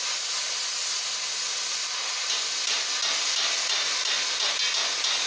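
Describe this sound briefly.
Oxy-fuel cutting torch hissing steadily as its flame heats a wrapped steel collar.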